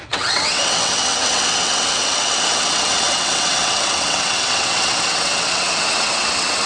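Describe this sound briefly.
Cordless drill spinning a high-flow power steering pump by its shaft.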